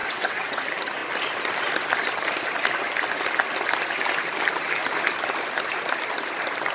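Audience applauding: a steady, dense mass of handclaps.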